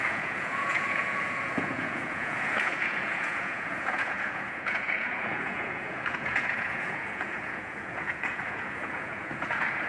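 Ice hockey skate blades scraping and carving on rink ice, with scattered sharp clacks of sticks hitting the puck and ice.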